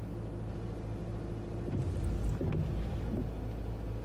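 Car running with a steady low hum, heard from inside the cabin, with a few faint knocks about two to three seconds in.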